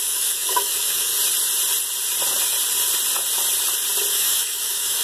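Chopped vegetables sizzling in olive oil in a pot on the stove, a steady hiss, with a few faint light knocks as chopped celery is tipped in.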